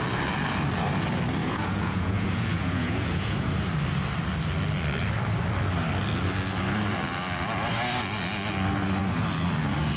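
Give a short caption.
Several motocross dirt bikes racing. Their engines rev up and down over one another through the gears.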